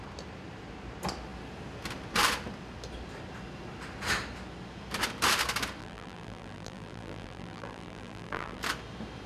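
Steady hum of factory machinery with irregular sharp metallic clatters and knocks. The loudest is a short run of clatters a little past the middle.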